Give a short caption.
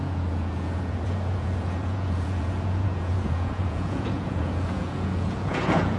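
Diesel engines of tracked excavators, a Volvo and a Cat, running steadily with a low hum.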